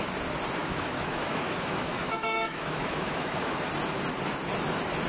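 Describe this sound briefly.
Heavy rain pouring down steadily in a nor'wester (kalbaishakhi) storm, an even rushing hiss of water on the road.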